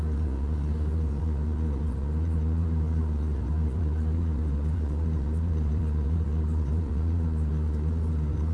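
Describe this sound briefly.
Steady in-flight cabin noise of an Airbus A320, heard from inside the cabin: a deep, even drone from the engines and airflow, with a few faint steady hums over it.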